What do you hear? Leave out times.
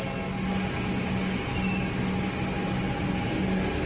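Comeng electric suburban train running alongside a station platform with a steady low hum and wheel-on-rail rumble.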